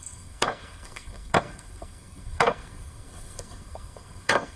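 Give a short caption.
Knife chopping on a wooden cutting board.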